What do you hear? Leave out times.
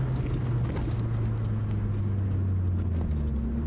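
Car engine running under hard driving while drifting.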